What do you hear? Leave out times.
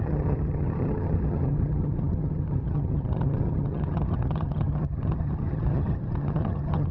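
Motorcycle engine running under way, its pitch drifting up and down a little with the throttle, over a heavy, steady wind rumble on the microphone.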